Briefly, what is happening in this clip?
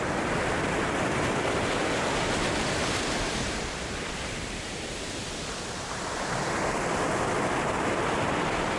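Small Mediterranean waves breaking and washing up a pebble beach.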